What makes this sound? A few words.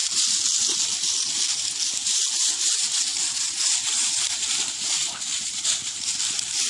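dry leaves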